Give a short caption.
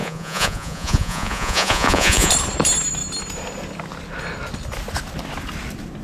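Scattered scrapes, taps and sharp clicks of a rock climber moving on the wall and handling rope and climbing gear.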